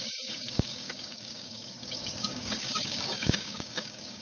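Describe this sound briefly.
Chopped garlic sizzling in hot oil in a wok.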